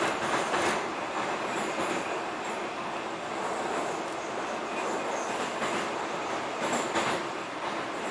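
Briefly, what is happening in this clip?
Moscow-2024 (Metrowagonmash 81-775.2) metro train running, heard from inside the car: a steady rumble of wheels on rail, broken by scattered sharp clicks and knocks.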